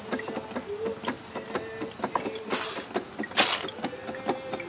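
Hand-operated Porta-Power hydraulic pump being worked to force fluid into the seized cylinder of an antique Witte hit-and-miss engine and push its piston out: a run of irregular clicks and a wavering squeak, with two short hisses about two and a half and three and a half seconds in.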